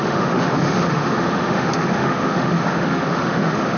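Steady road and engine noise inside the cabin of a moving car, an even rumble with no sudden changes.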